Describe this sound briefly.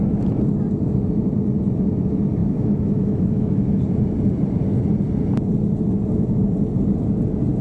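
Steady cabin noise of a Boeing 787-9 airliner in cruise: a constant, loud rush of airflow and engine drone with a steady low hum.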